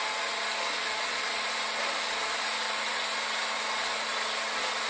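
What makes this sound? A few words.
electric mixer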